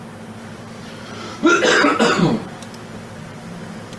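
A person coughs once, a short burst of about a second a little past the middle, with a voiced tail that drops in pitch.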